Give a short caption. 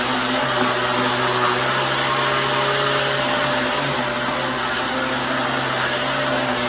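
Hoover upright vacuum cleaner running steadily while it is pushed over a rug, sucking up sand and fine dirt. Its motor hum wavers slightly in pitch as it moves back and forth.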